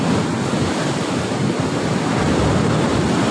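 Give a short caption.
Ocean surf breaking and washing against a rocky shore, with wind on the microphone.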